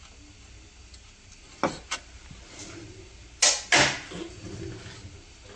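Plastic wiring connector on the A/C compressor's thermal switch being worked off by hand: two light clicks about one and a half seconds in, then two loud sharp snaps a second and a half later, followed by faint rustling.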